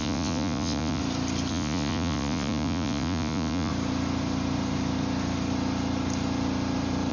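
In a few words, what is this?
engine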